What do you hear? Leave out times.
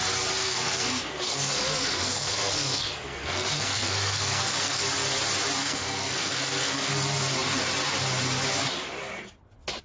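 Line trimmer running at speed while cutting grass along a path edge, with the throttle eased off briefly several times.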